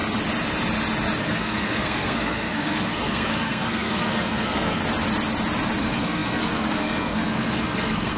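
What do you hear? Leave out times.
Combine harvester harvesting corn with a John Greaves corn header: engine and header drives running under load in a loud, steady mechanical din with a constant low hum.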